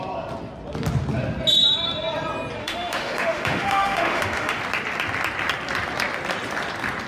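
A basketball dribbled on a gym floor, even bounces at about four a second starting about two and a half seconds in, over crowd voices in the gym. A short referee's whistle comes just before, about one and a half seconds in.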